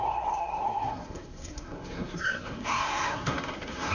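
An electric buzzer sounds once, a steady tone lasting about a second, signalling that visiting time is over. Afterwards there is the general shuffle and murmur of a room full of people.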